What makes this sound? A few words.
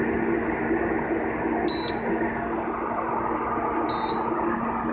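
induction cooktop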